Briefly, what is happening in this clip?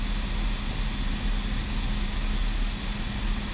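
Cessna 172 SuperHawk's piston engine and propeller running steadily in flight, mixed with a heavy rush of passing air.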